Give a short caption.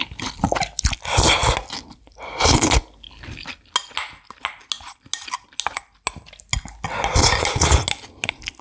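Close-miked eating: repeated crunching and chewing of rice wrapped in crisp roasted seaweed (gim) with soy-marinated crab, in a run of separate bites with small sharp clicks between them.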